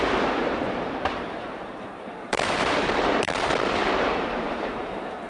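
Huge temple fireworks crackers bursting in the air, their bangs merging into a loud, continuous rolling rumble. Sharp louder bangs stand out about three and almost three and a half seconds in, and a short rising whistle follows a last bang near the end.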